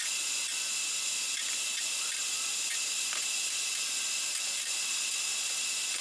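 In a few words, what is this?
room tone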